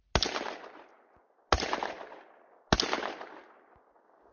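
Panzer EG200 gas-piston semi-automatic shotgun firing three buckshot rounds in quick succession, about 1.3 seconds apart. Each shot is sharp and followed by a long echo that fades out.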